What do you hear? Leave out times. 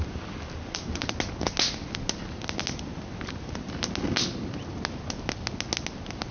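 Small wood campfire crackling, with irregular sharp pops and snaps.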